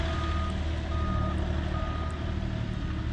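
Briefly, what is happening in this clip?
A vehicle's engine running steadily while its reversing alarm beeps.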